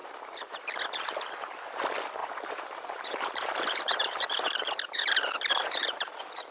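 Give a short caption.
Leafy tree branches rustling and crackling as they are pruned with loppers and pulled away.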